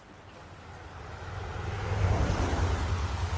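Rolling thunder over steady rain: a deep rumble swells up over about two seconds and then holds.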